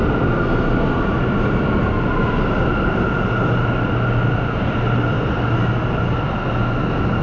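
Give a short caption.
New York City subway train pulling into an underground station.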